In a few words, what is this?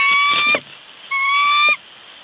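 bald eagle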